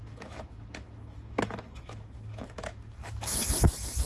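Citadel Chaos Black aerosol spray primer hissing out of the can in one steady burst that starts about three and a half seconds in and cuts off sharply, after a few faint clicks.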